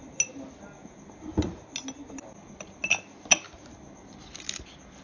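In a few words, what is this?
spoon and glass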